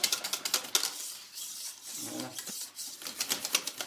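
Wire whisk beating thick crème pâtissière in a stainless steel saucepan, the tines clicking rapidly against the pan. The beating eases off about a second in and picks up again near the end.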